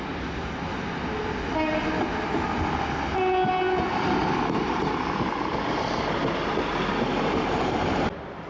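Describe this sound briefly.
Class 66 diesel locomotive hauling a freight train through a station.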